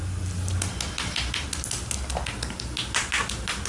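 Close-up drinking through a straw from a small juice carton: a quick, irregular run of sharp wet clicks from the mouth and straw, several a second.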